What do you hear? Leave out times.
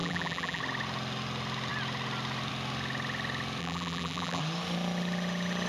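Cummins diesel in a Dodge Ram pickup pulling a weight-transfer sled.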